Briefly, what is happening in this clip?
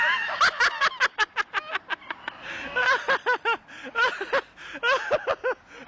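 A car passing.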